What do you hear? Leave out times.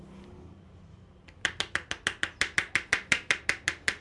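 Barber's palms-together hand tapping on a customer's head.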